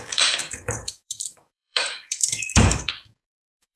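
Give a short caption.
Stone pestle knocking and grinding in a pale stone mortar, crushing whole seeds: irregular clicks and knocks of stone on stone.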